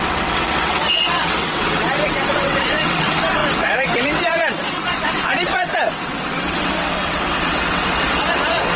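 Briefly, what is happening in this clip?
Heavy diesel engines of a Cat 312B excavator and a loaded truck running hard while the truck is pushed through deep mud, with people's voices over them.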